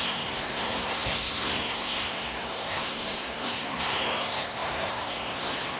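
Sauce-jar filling and packing line running, its machine cycle giving a short, high, falling chirp-like hiss about once a second over steady machine noise.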